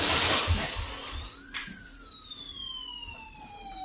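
Thuds and rustling in the first second, then a whistle-like tone that rises briefly and glides slowly down for more than two seconds, like a falling siren or a descending whistle.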